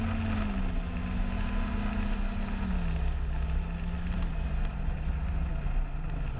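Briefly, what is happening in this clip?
Yamaha Apex snowmobile's four-stroke four-cylinder engine running along the trail, its pitch rising and falling with the throttle.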